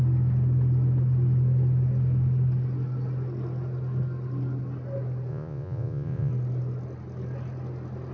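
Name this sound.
train engine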